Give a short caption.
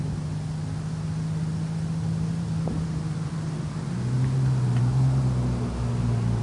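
Low, steady engine drone with a clear hum in it.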